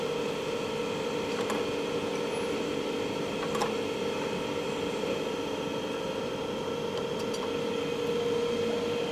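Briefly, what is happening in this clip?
Manual cold welding press being worked by hand lever.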